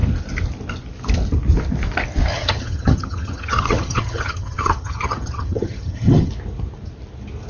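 A dog chewing and crunching a turkey neck: faint, irregular crunches and cracks of bone, thinning out near the end.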